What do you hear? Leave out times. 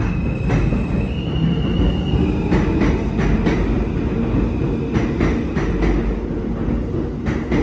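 New York City Subway R160 train pulling out of the station. Its motors give a high whine that changes pitch in steps, over the rumble of the cars and sharp clicks of wheels over rail joints.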